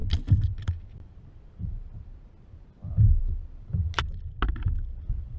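Irregular low thumps and sharp clicks and knocks on a plastic fishing kayak as a landed puppy drum (redfish) in a rubber-mesh landing net is handled on the angler's lap, with one heavy thump about two and a half seconds in.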